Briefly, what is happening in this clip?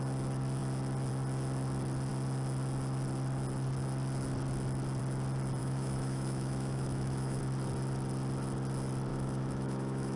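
Single-engine light aircraft's piston engine and propeller heard from inside the cockpit.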